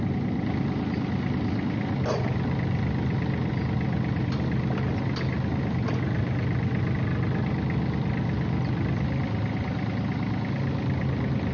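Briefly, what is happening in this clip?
Kubota U-30-5 compact excavator's diesel engine running steadily while the boom, arm and bucket are worked. A few short knocks from the machine break through.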